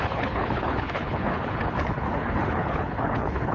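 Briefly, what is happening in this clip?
Airbus A380's four jet engines rumbling and crackling as the airliner passes over on final approach, with storm wind on the microphone.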